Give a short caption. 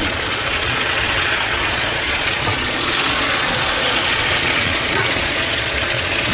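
Vegetables sizzling as they fry in a pan, stirred with a metal spatula, with a few sharp clicks.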